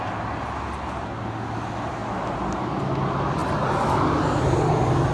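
A motor vehicle's engine and road noise, a steady low hum that grows louder over the second half.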